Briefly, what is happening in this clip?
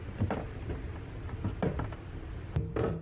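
Metal screwdrivers prying and slipping against the plastic line fittings on top of an in-tank fuel pump assembly: irregular sharp clicks and knocks.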